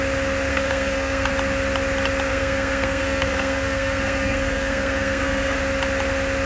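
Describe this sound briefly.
Steady electrical hum: a low buzz with two constant pure tones, one an octave above the other.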